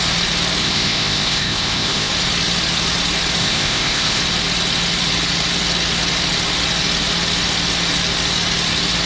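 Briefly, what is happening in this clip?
P-51 Mustang's V-12 piston engine running steadily at constant power, heard from inside the cockpit over a steady rush of air.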